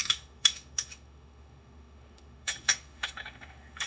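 Small ceramic dishes clinking, a handful of sharp clicks in two bunches, in the first second and again around the third second, as the dishes are tipped over a pan and set down on the countertop.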